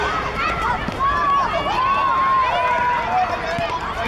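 Children's voices shouting and calling over one another, high-pitched, with one long drawn-out call in the middle.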